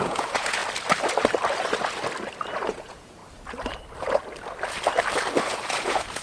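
Irregular splashing and sloshing in shallow, marshy water, with a short pause about three seconds in.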